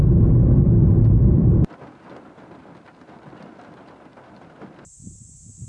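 A heavy low rumble for about the first two seconds that stops abruptly, then a softer crackling hiss, and about five seconds in a steady high-pitched buzz of cicadas starts suddenly, with faint low thuds beneath it.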